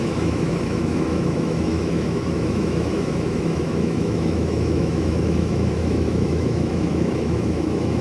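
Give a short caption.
Helicopter running on the ground with its main rotor turning: a steady low drone with a high whine above it.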